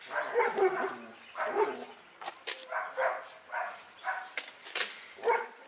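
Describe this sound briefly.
A dog barking repeatedly.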